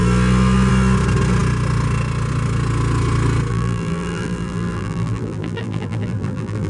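E-Z-GO golf cart's small engine running steadily under throttle as the cart drives along. About three and a half seconds in it drops lower and quieter, and a run of quick clicks comes near the end.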